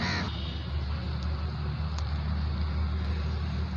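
Steady low mechanical drone under a constant noisy hiss, with one brief high chirp about a quarter of a second in.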